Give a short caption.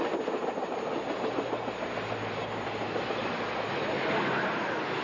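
Stainless-steel passenger cars of a steam excursion train rolling past close by at speed: a steady rush of wheel and rail noise.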